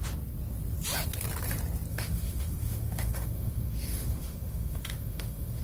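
Scratchy rustling and small ticks of a hand and jacket sleeve rubbing over a fallow deer fawn's head and fur as it is stroked, irregular and close, over a steady low rumble.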